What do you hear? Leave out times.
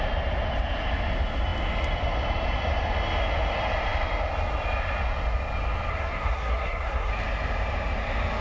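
Boeing 777-300ER's GE90-115B turbofan engines running as the airliner rolls along a wet runway: a steady rumble.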